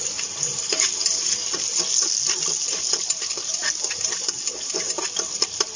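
Sliced onions sizzling in hot oil in an aluminium pressure cooker, with a metal spoon scraping and clicking against the pot as they are stirred. The onions and sugar are frying until they brown, the first step of a pulao.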